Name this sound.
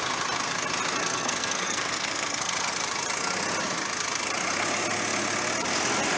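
diesel engine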